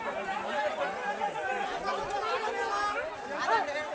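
A crowd of men arguing, many voices talking over one another at once.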